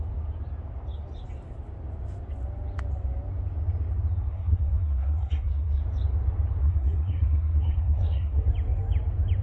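Songbirds chirping, with a run of quick falling notes near the end, over a low rumble that grows steadily louder as an approaching freight train draws near.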